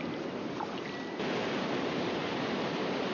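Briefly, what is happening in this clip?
Sea surf and shallow water washing over a rocky shore.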